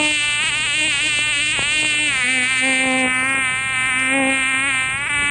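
A flying insect buzzing steadily without a break, its pitch wavering slowly up and down.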